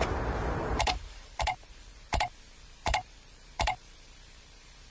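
Footsteps of a man walking: five sharp, evenly spaced steps, about one every three-quarters of a second. A faint steady background fades out shortly before the first step, and the sound cuts off abruptly near the end.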